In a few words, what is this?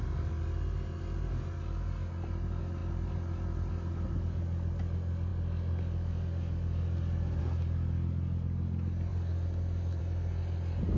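car engine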